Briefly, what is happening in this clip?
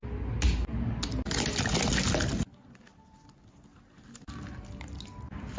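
Water sloshing as strawberries are washed and lifted from a glass bowl of water.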